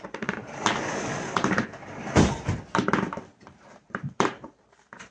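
Small plastic slime jars clacking and knocking as they are set down on a wooden tabletop, with a stretch of rustling and one heavier knock about halfway through.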